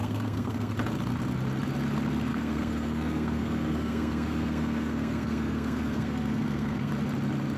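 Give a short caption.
Rolls-Royce Merlin V12 aero engine running on a test stand.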